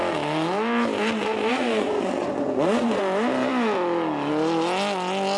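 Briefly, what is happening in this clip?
Simca 1000 race car's rear-mounted four-cylinder engine revving hard, its pitch climbing and dropping again and again through gear changes and lifts.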